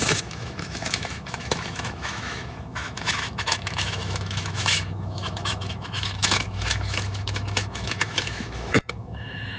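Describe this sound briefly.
Clear plastic rustling and crinkling, with scrapes and small clicks, as hands work around the truck's fuse panel, over a faint steady hum.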